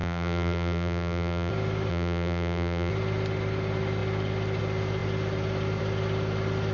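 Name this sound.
tractor winch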